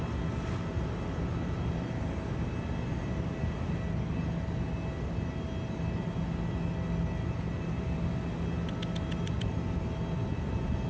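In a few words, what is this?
machinery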